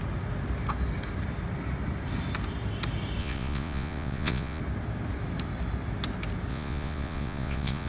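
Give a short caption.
Computer keyboard keys clicking in scattered, irregular keystrokes as commands are typed, over a steady low hum. Two sharper clicks stand out.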